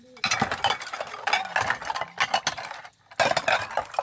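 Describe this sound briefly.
Bowls being washed by hand in a plastic basin of water: repeated clinks and knocks of bowl on bowl and against the basin, with scrubbing and water sloshing.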